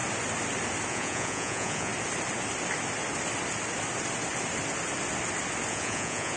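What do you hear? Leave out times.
Heavy rain falling steadily on garden foliage and a gravel path: a dense, even hiss.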